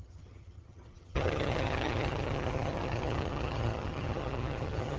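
A heavy engine running loudly and steadily, cutting in suddenly about one and a half seconds in after a faint low hum.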